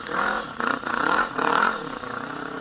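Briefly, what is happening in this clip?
Sport quad (ATV) engine held at high revs.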